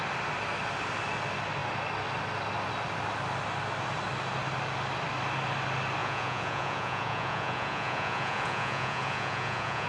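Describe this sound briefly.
New Holland CX820 combine harvester running while harvesting wheat: a steady engine hum under an even, broad noise from the threshing machinery.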